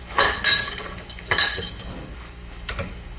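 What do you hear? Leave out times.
Metal-on-metal clinks and clicks from a socket and breaker bar working the bolts on a Nissan 350Z rear brake caliper clamped in a steel bench vise, loosening them. The clinks come in short bursts with quieter gaps between.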